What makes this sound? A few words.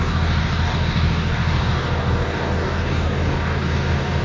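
tractor engine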